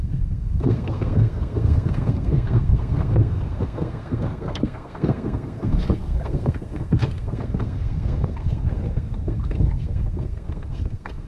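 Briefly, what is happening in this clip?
Wind buffeting the microphone over water around an inflatable boat, a steady low rumble.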